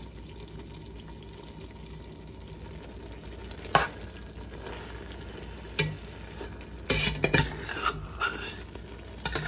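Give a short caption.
Metal spatula scraping and knocking against a steel pot while curry is dished out.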